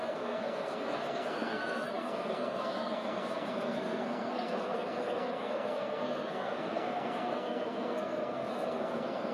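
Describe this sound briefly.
Large football stadium crowd singing and chanting together, a steady, dense mass of voices.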